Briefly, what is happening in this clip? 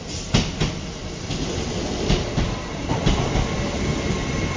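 TransPennine Express Class 802 train running into the station.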